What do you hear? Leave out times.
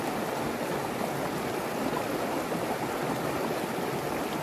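Mountain stream tumbling over rocks in small cascades: a steady rush of splashing water.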